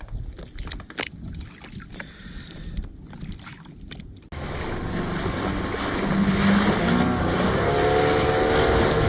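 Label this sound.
outboard motor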